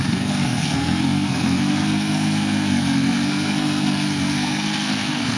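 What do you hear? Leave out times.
ATV engines revving through deep mud and water, the pitch climbing and dropping again and again as the riders work the throttle.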